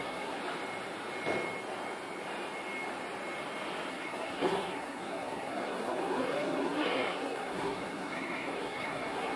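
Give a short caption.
Steady background traffic noise.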